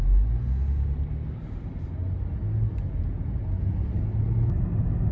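Low, steady road rumble inside a moving car's cabin, with a brief louder surge about half a second in.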